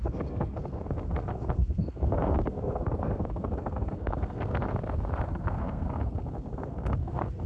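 Strong gusty wind buffeting the microphone, a low rumbling rush that swells and falls, strongest about one and a half to two and a half seconds in.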